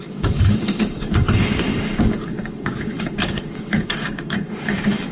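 Light, irregular clicking and tapping of a steel Allen key and tiny set screws against aluminium connector bars as the set screws are threaded into their holes by hand.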